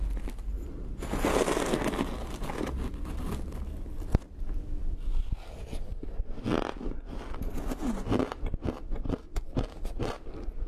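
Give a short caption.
A metal spoon scraping and digging into a bowl of ice coated in matcha powder.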